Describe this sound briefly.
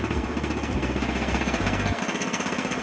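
Woodland Mills HM122 bandsaw mill running steadily, its engine and band blade driven through a pine log as the saw head is pushed along the track.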